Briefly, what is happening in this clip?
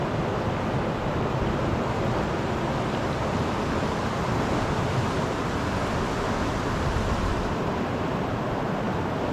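Steady, even rushing noise with no pitch or rhythm, like running water or wind outdoors.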